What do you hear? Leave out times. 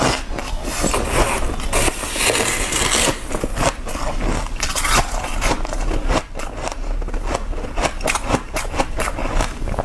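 Close-miked crunching of shaved ice being chewed, a dense, continuous run of crackling crunches, with the plastic spoon scraping through the shaved ice in the bowl.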